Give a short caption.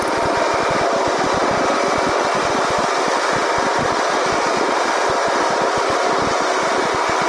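Steady road and engine noise of a car driving at speed, heard from inside the cabin, with a few faint steady whining tones under the even rumble.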